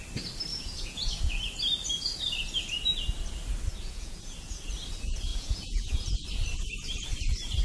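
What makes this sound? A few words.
birds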